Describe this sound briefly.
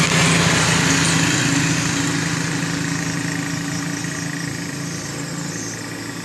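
A motor vehicle passing by.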